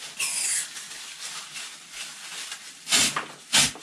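A brief hiss about half a second in as a cleaner can is screwed onto a spray-foam applicator gun. Near the end come two short squirts of cleaner sprayed through the gun, about half a second apart, to flush out the foam.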